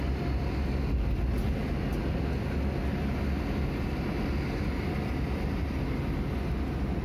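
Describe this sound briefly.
Steady low rumble of engine and road noise inside a vehicle while driving along a road.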